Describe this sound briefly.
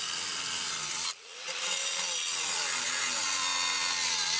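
Corded Ryobi angle grinder cutting through a steel child-seat tether bracket, a loud steady grinding with a hiss of metal on the disc.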